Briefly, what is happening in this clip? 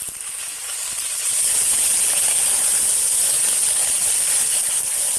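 Chicken pieces sizzling in a hot cast-iron kazan.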